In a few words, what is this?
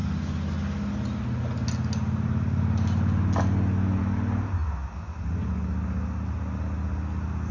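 engine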